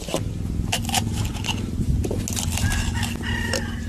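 Stone pestle working roasted green chiles against a grooved clay chirmolera, with scattered sharp clicks of stone on glazed clay. A steady low drone runs underneath.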